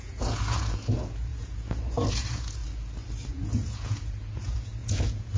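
Wooden spoon stirring and turning microwave-steamed sticky rice in a glass bowl: faint soft squishing with a few light taps of the spoon against the bowl, the loudest near the end.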